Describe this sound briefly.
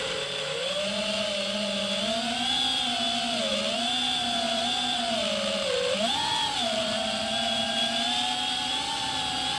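FPV freestyle quadcopter's motors and propellers whining, the pitch rising and falling constantly with the throttle.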